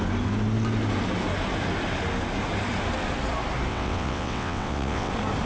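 Steady street traffic noise, with a passing vehicle's engine swelling briefly about half a second in.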